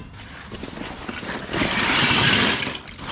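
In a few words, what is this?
bag of toys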